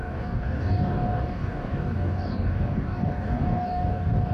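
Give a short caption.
Steady low rumble of a large container ship passing close by.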